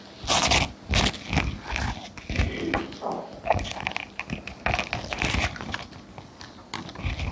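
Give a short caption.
Pages of a Bible being leafed through: irregular rustling of thin paper with crisp flicks and a few sharp ticks as pages are turned.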